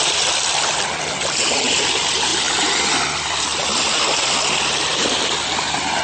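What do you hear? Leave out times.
Small waves washing up a sandy shore at the water's edge.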